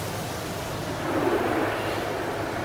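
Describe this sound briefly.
Automatic tunnel car wash heard from inside the car, with a steady rumble of wash machinery.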